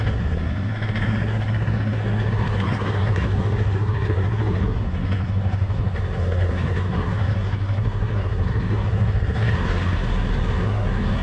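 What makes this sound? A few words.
tractor engine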